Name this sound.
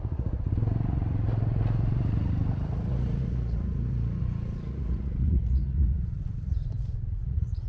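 motorcycle engine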